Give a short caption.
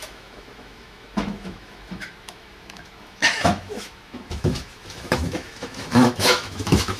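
Heavy amplifier chassis being lifted and set down on one another.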